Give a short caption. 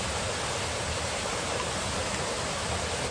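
Steady, even rushing noise with no distinct events, broken by three brief drops to silence where the recording cuts.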